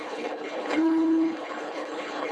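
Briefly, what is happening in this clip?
Air horn of a Fairbanks Morse H-12-44 diesel switcher sounding three blasts, long, short, long, over the rumble of the passing train.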